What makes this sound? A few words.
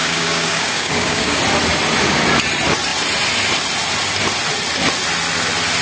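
overlock machine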